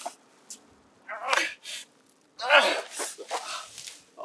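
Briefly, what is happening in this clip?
A man grunting and gasping with effort in a series of short bursts as he heaves a heavy plastic-wrapped body.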